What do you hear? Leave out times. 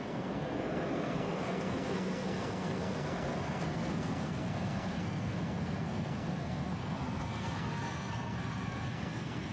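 Freight train hauled by ÖBB class 1144 and class 1116 Taurus electric locomotives approaching a level crossing.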